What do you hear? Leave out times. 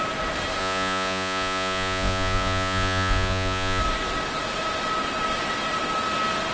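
Japan Airlines Boeing 777-300ER's GE90 jet engines running at taxi power: a steady whine with a high, even tone.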